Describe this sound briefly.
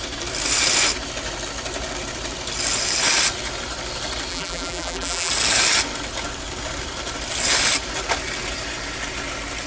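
A drill press motor running steadily.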